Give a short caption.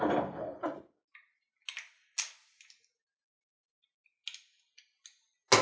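Hand drill being cranked, its gears whirring as it twists wire.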